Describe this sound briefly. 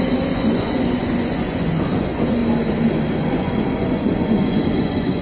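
A cantus Stadler FLIRT electric multiple unit moving along the platform. Its electric drive gives a hum that steps up and down in pitch, under the noise of wheels on rails and a steady high hiss.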